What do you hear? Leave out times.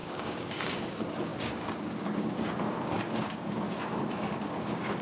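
Trekking pole tent fly and inner walls flapping and rattling in a blower's wind of about 60 mph, heard from inside the tent as a dense crackle of fabric snaps over the machine's steady hum.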